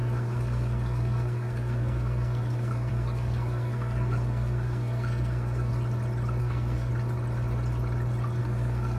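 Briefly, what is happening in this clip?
Aquarium sponge filter bubbling and splashing as air rises up its lift tube, over a steady low hum.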